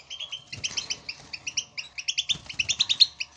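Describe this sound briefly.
European goldfinches giving their fast, dense twittering of short call notes, the chatter wild goldfinches use to call to one another.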